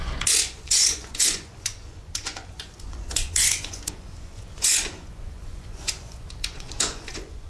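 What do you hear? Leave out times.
Hand socket ratchet clicking in short, irregular runs while tightening the 8 mm oil filter cover bolts on a motocross engine.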